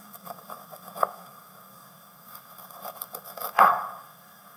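Chef's knife cutting kernels off an ear of corn on a wooden cutting board: faint scraping and light ticks, with one sharp knock a little under four seconds in.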